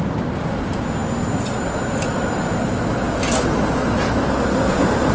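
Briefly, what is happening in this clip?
Historic Konstal tram running along the rails, its rumble swelling as it draws alongside, with a few sharp clicks and a thin high whine at times.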